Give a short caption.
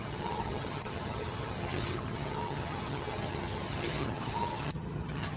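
Large-format sublimation printer running.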